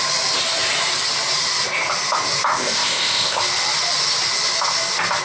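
A steady hiss with scattered small clicks and taps as a screwdriver works the wiring at an electric water heater's heating element and thermostat.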